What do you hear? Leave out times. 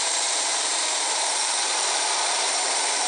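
Bench drill press running steadily as a hollow core bit grinds into a tape-wrapped glass bottle.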